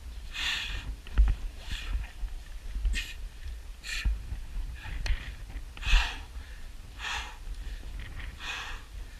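A climber breathing hard while scrambling across rock, about seven hissing breaths, one every second or so, with a steady low wind rumble on the microphone and a few light knocks.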